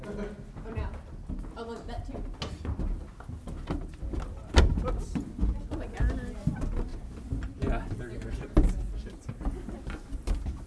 Appleton, WI, USA - Ormsby Stairs and Attic
Walking up the stairs to the Ormsby attic. Notice how dead the space is, on account of all of the wood–you can hardly hear the speakers even though the space was not large.
22 October 2015